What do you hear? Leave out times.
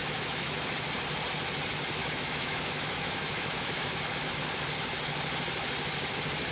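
A 42-inch bandsaw mill running steadily, its blade ripping lengthwise through a teak beam. The sound is a continuous saw noise over the machine's hum.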